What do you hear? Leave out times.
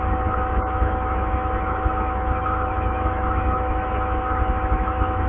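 Steady electrical hum: a low drone with several fixed higher tones above it, unchanging throughout.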